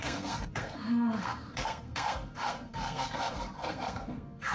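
Metal spatula scraping and stirring thick semolina sheera in a stainless steel pan, in quick rasping strokes about three a second.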